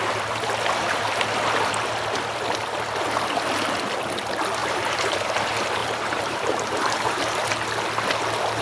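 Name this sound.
water splashing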